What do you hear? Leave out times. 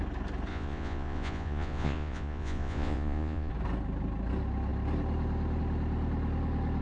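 Farm machinery engines running steadily.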